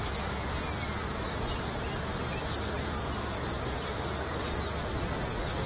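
Steady outdoor background: a constant low rumble under an even hiss, with a few faint, short high chirps.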